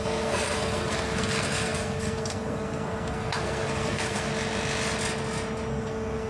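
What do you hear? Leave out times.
A long pole knocking and breaking ice floes in icy water: several sharp knocks, the first few close together and two more later, with crunching and crackling ice in between. A steady hum runs under it for most of the stretch.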